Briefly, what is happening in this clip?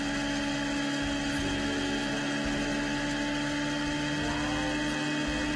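Single-cylinder KTM Duke 200 engine running under way at steady road speed, with wind and road noise.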